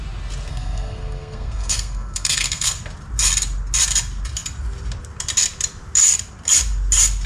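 Hand socket ratchet clicking in repeated bursts as it backs out a radiator-guard bolt on a dirt bike, the clicks starting about a third of the way in and coming thicker near the end.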